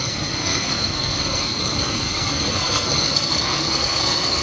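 Mitsubishi T-2 jet trainers taxiing close by. Their twin Adour turbofan engines give a steady high whine over a continuous rumble.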